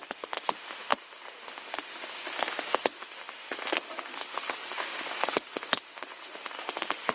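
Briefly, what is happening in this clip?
Steady rain falling, with many close, sharp drop hits on leaves and ground.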